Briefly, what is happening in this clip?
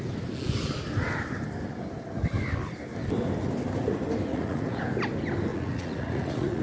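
Birds calling from a feeding flock: scattered short calls over steady low background noise.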